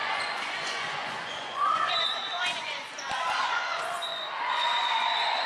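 Indoor volleyball rally: a volleyball struck sharply several times, with players' voices over it, echoing in the gym.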